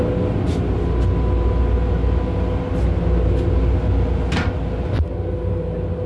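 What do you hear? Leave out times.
Steady running noise of a Metro-North M7 electric railcar heard from inside its small restroom: a low rumble with a steady hum.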